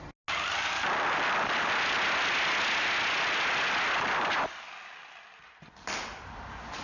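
Corded power tool cutting into an old inch-and-a-quarter steel baseboard heating pipe. It runs loud and steady for about four seconds, then stops, and a short sharp knock follows near the end.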